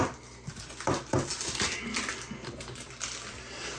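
Baseball trading cards being flipped through by hand: four sharp snaps of card against card in the first second and a half, then soft rustling.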